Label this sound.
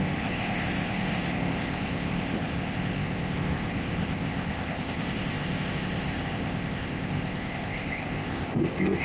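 machine hum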